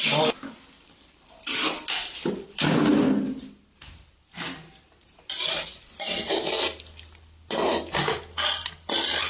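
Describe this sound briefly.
Steel spoon scraping and clinking against a steel kadai and a steel plate as cooked chicken curry is stirred and scooped out, in irregular bursts of strokes.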